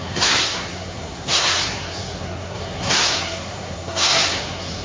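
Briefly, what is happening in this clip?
Three-cavity automatic PET bottle stretch-blow moulding machine running.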